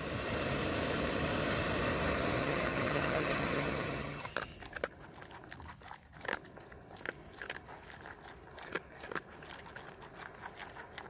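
A backpacking canister gas stove hissing steadily under a kettle, which stops abruptly about four and a half seconds in. After that, a dog crunches dry kibble from a collapsible bowl in scattered sharp crunches and clicks.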